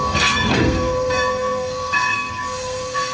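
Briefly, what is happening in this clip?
Steam locomotive SRC 90 standing under steam at the tender end: a steady whine of several tones with hissing steam.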